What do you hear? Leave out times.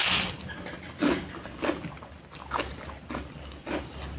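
Biting into a large fried cracker (kerupuk).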